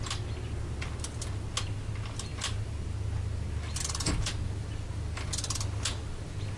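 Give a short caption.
Ratchet clicks from a torque wrench turning the small Allen bolts of the ignition coil packs. It gives single ticks and quick runs of clicks as the handle is swung back and forth, over a steady low hum.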